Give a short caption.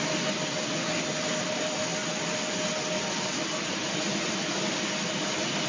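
Pet food production-line machinery running: a loud, steady roar with a constant humming tone through it.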